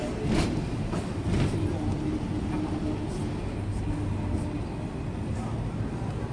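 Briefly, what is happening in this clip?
Hong Kong double-decker tram running along street track, heard from on board: a steady rumble and hum.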